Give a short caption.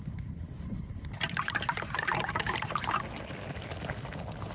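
Miso-sauced pork cutlet simmering in broth in a small cast-iron skillet over charcoal, a steady bubbling hiss.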